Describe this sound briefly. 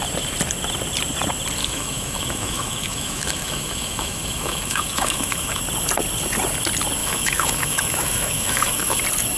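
Steady high insect drone, with soft smacks and small clicks of people eating with their hands.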